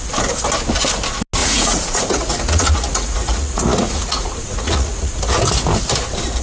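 Scattered light clicks, ticks and rustles of wires and plastic connectors being handled in a truck's dashboard wiring, with a few sharper clicks past the middle.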